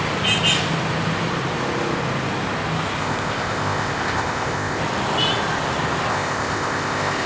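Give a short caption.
Steady city road traffic.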